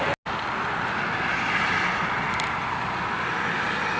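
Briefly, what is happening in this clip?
Nissan Frontier pickup's engine running steadily.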